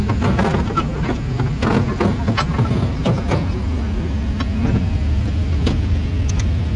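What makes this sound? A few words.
suitcase weights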